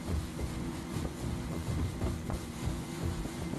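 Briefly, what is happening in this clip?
Speedboat engine running steadily at speed, with wind buffeting the microphone and irregular thumps as the hull meets the chop.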